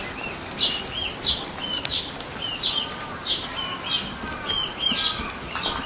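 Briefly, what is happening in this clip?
Bird chirping.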